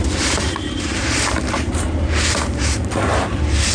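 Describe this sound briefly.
Dry black sand-and-cement mix pouring from cupped hands into a plastic tub and being worked by hand: repeated gritty, hissing streams of grains, with scattered small sharp clicks.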